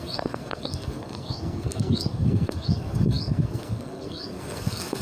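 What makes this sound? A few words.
bird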